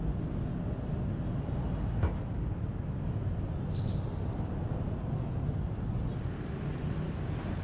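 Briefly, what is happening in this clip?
Steady road-traffic noise from vehicles passing on a busy city street, with a few short clicks and high tones over it.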